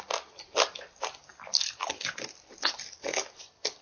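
Biting and chewing oven-roasted chicken wing, a dense run of irregular crunches.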